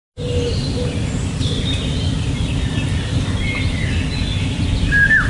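Outdoor ambience of small birds chirping and calling, with a short falling whistle near the end, over a steady low background noise. It opens with a brief moment of dead silence.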